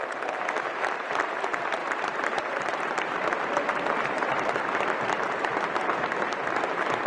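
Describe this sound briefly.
A large football stadium crowd applauding steadily, with no break, for an award winner.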